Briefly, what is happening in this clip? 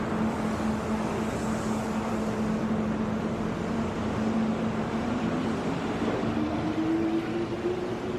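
Kintetsu limited express electric train pulling out of an underground platform: a steady electrical hum.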